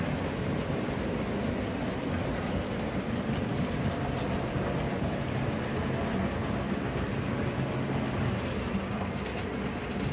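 Model railway trains running on the layout's track, a steady hum of motors and rolling wheels with a few faint clicks near the end.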